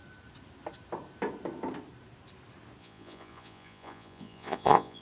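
A few soft steps and light knocks, then near the end a loud sharp clack: the latch and driver's door of an old Dodge pickup truck being pulled open.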